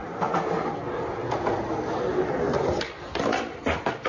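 Skateboard wheels rolling over concrete, with several sharp clacks of the board along the way.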